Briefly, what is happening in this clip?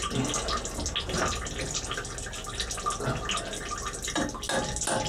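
Used engine oil streaming steadily from the open sump drain into a pan.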